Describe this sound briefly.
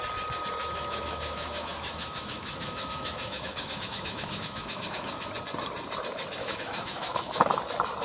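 Garden-scale model train running past on its outdoor track with a fast, even rhythmic sound.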